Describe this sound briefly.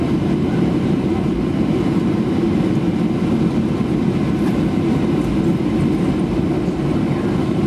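Boeing 737-800 cabin noise during taxi: the CFM56 engines at idle, heard from inside the cabin together with the air-conditioning rush, a steady low drone.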